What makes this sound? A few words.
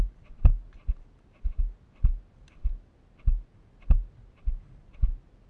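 camera mount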